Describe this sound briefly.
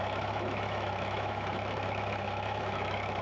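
Massey Ferguson tractor's diesel engine running steadily as the tractor drives.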